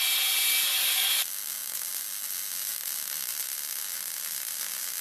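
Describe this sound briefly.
Belt grinder running while a small steel part is ground against the abrasive belt.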